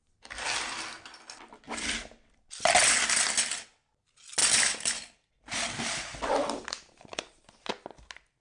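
Hard plastic toy-egg pieces clattering and a plastic foil packet crinkling as they are handled, in about five loud bursts of a second or so each, then a string of short clicks.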